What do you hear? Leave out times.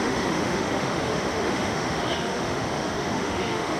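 Muddy floodwater rushing through a breached road embankment, a steady, unbroken torrent. A few short high chirps sound over it now and then.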